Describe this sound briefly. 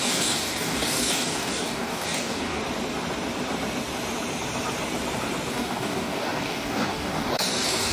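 Horizontal boring machine line-boring steel bores with a long boring bar: steady machine running noise with a metallic cutting hiss and squeal that swells and fades in stretches.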